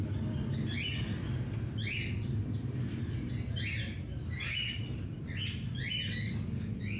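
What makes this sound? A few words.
cockatiel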